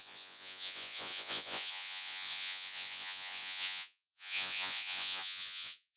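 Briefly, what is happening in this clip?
Compressed-air blow gun blowing off freshly rinsed carburetors, a loud hiss switched on and off in bursts.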